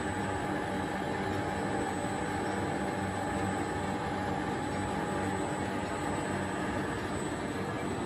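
Large automatic three-colour printing, slotting and die-cutting machine for corrugated cartons running: a steady, loud mechanical noise from its rollers, gears and chain drives, with faint steady whining tones over it.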